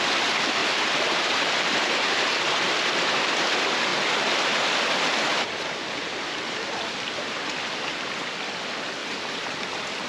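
Rushing river water: the Yarra River running high and fast over rapids and along its banks, a steady even rush. A little past halfway it steps down suddenly to a quieter, steady rush.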